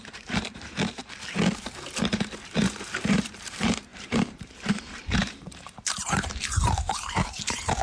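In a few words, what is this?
ice chewing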